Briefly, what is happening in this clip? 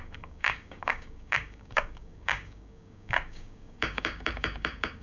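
Typing on a lubed mechanical keyboard: an OwLabs Jelly Epoch with an aluminium plate, full foam, broken-in Hyperglide MX Black linear switches and MT3 PBT keycaps.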